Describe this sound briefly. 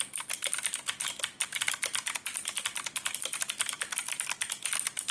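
Typing on an Armaggeddon MKA-5R mechanical keyboard with blue switches.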